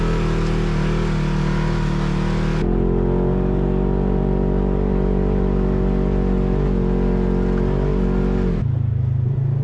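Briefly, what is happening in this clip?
Polaris RZR 1000 four-seater UTV's parallel-twin engine running loudly on the trail, its pitch rising and falling as the throttle is opened and eased off.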